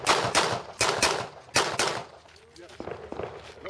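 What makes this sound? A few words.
pistol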